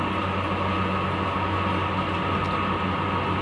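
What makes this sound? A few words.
hum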